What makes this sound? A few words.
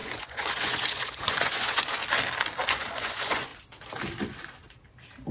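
plastic bag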